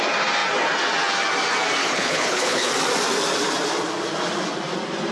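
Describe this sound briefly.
Boeing 737-800's twin CFM56-7B turbofan engines as the jet passes low overhead.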